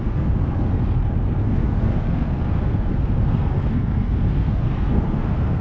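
Steady low rumble of wind buffeting the microphone, mixed with road noise from a moving car.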